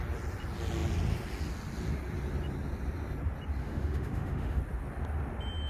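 Wind rumbling on the microphone over the faint whine of an OMP M2 V2 electric RC helicopter in flight, its battery nearly spent. A short, steady high beep comes near the end.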